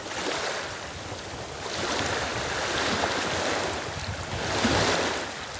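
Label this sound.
lake waves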